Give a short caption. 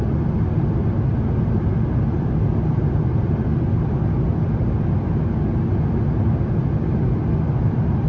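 Steady in-flight cabin noise of an Airbus A350-900, its Rolls-Royce Trent XWB engines and the airflow over the fuselage making a loud, even rushing hum inside the economy cabin.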